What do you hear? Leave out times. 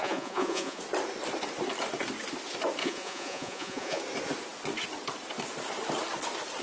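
German shorthaired pointer puppies' paws and claws pattering and scrabbling in irregular taps on a wooden platform and concrete as they play.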